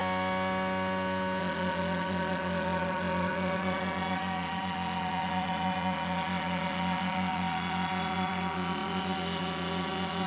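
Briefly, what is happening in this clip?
Mitsubishi TL33 brush cutter's 33 cc two-stroke engine running hard at high revs.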